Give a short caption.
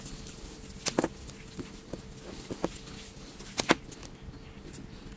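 Black electrical tape being wrapped by hand around a small plastic action camera: faint, scattered sharp clicks and crackles of tape and handling.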